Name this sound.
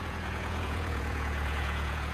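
truck engine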